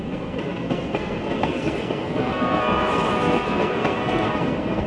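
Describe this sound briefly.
Norfolk & Western 611's steam excursion train running by.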